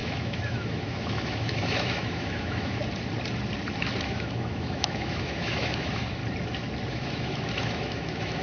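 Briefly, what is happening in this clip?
Distant motorboat engine droning steadily across the water over a soft wash of wind and water noise.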